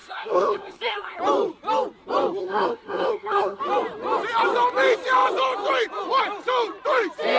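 A team of young football players shouting a pre-game chant together in a huddle, with rapid rhythmic yells, building to a loud group shout near the end.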